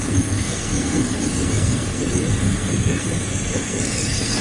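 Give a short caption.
Steady high-pitched chorus of insects in grassland and forest, with a low rumble underneath.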